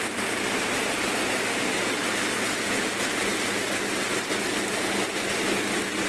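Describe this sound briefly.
A 16-spindle high-speed braiding machine running steadily: a dense, even mechanical noise from its moving bobbin carriers and gearing, over a steady low hum.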